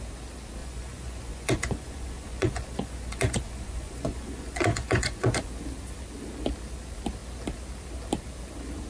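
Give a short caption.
Stylus tip tapping and clicking on a tablet's glass screen during drawing strokes.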